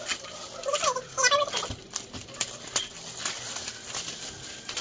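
Gift packaging being handled and opened by hand: crinkling and rustling with scattered sharp clicks.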